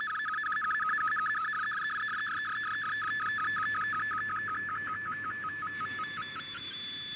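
Shortwave data-mode picture transmission received by radio: the MFSK image signal warbles quickly back and forth between a lower and a higher tone, several times a second, as the black and white bands of a logo are sent line by line. The switching slows slightly, then breaks off about six and a half seconds in, and a steady tone follows.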